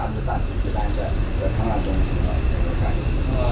Taipei Botanical Garden, Taiwan - Chat between elderly
Chat between elderly, Sony PCM D50 + Soundman OKM II